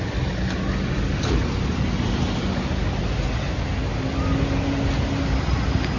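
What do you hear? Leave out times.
Volvo FE 300 garbage truck's diesel engine running while the truck stands collecting, mixed with passing road traffic.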